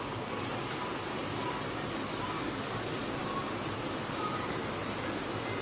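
Onions and tomatoes sizzling in oil in an aluminium kadai, a steady, even hiss. The tomatoes are softening and starting to give off their juice.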